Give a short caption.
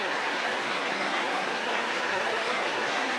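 Steady rain falling, an even hiss that holds unchanged throughout.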